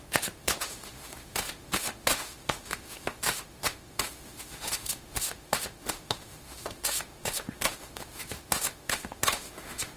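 Lover's Path Tarot deck being shuffled by hand: a run of quick, irregular card flicks and slaps, a few each second.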